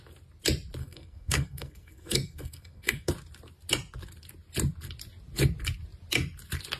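Hands squeezing, poking and folding a fluffy white slime with mint-green beads mixed through it, giving sharp crackles and pops, a strong one about every second with smaller clicks between.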